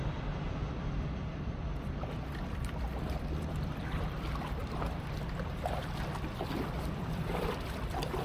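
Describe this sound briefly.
Paddling a packraft: small splashes of paddle strokes and water moving against the raft, over a steady low hum.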